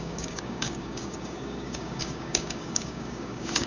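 Tarot cards being shuffled and handled: scattered light flicks and snaps of card stock over a steady low room hum.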